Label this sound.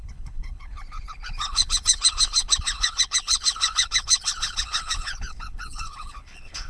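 kestrel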